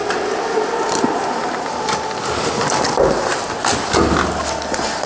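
A few sharp knocks and taps, the two loudest about a second apart just past the middle, over a faint steady hum.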